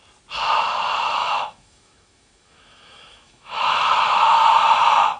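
A man breathing out hard twice onto a carbon dioxide detector held at his mouth: two long breathy rushes, the second longer and louder, with a faint breath drawn in between them.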